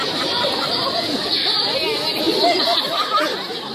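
Indistinct chatter of several people talking over one another in the street, with no single voice standing out.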